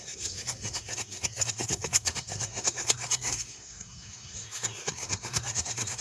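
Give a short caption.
Hand saw cutting through a thick root of a serut (Streblus asper) bonsai stock in fast back-and-forth strokes.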